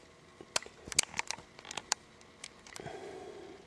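Handling noise: a scatter of light, sharp clicks and ticks over about two seconds, then a faint rustle near the end.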